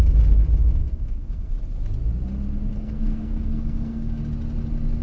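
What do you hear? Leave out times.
Dodge Ram 2500's diesel engine heard from inside the cab while the truck is driven slowly.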